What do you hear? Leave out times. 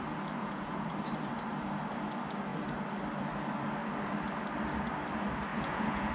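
Thumbs typing on a smartphone's on-screen keyboard.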